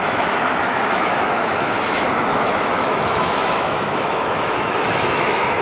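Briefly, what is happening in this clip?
Airbus A320 airliner on final approach with its landing gear down.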